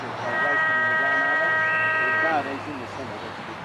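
A ground horn sounds one steady blast of about two seconds, the signal to start the quarter's play. Voices of the crowd carry under it.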